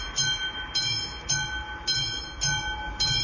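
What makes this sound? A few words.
crossing bell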